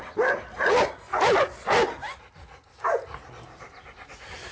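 A dog barking in a quick series, about three barks a second, breaking off about two seconds in, with one last bark near four seconds.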